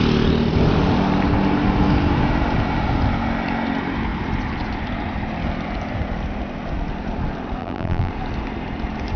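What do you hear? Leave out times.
Wind buffeting the microphone of a camera on a moving bicycle, with steady road noise.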